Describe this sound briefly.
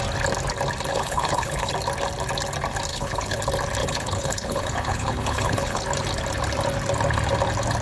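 Small tabletop water fountain running: water trickling steadily from one pot to the next and splashing down into a pebble-filled basin.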